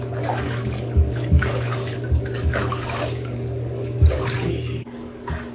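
Water sloshing and splashing in a bathtub as a small wet dog is lathered and scrubbed by hand, with several dull thumps. A steady low hum runs underneath and cuts out shortly before the end.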